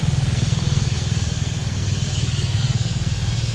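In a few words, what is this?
engine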